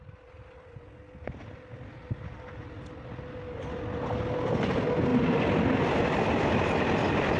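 Electric locomotive hauling a freight train of flat wagons approaches and passes close by. The rumble of wheels on rail grows louder about four seconds in and stays loud as the wagons roll past.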